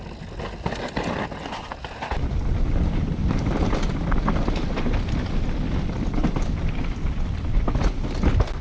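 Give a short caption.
Mountain bike descending a rough trail: tyres rumbling and the bike rattling over the ground, with wind buffeting the action camera's microphone.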